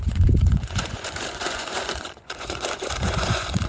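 A can of energy drink being opened and drunk from: a sharp knock about half a second in, then a hissing, rustling stretch that breaks off briefly and resumes.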